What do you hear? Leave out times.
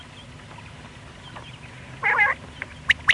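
Common quail calling.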